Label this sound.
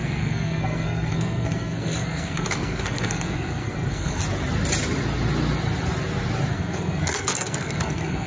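skewers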